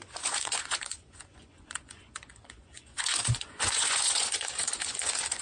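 Plastic packaging wrap crinkling and crackling under fingers picking at it, trying to find and grab the edge to open it. At first there are scattered small crackles, then from a little past halfway the crinkling is louder and continuous, with a soft knock just as it picks up.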